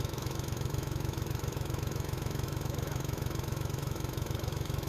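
Eicher tractor's diesel engine running steadily at a constant speed with a fast, even, low chugging, driving the pump that draws water out of the pond through a hose.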